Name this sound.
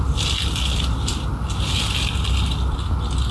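rustling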